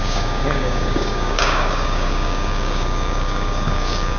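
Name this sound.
machine hum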